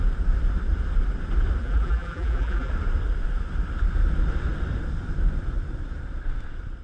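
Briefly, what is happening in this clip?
Strong wind buffeting the camera microphone, with water sloshing and splashing as a hooked striped bass thrashes at the surface beside the boat.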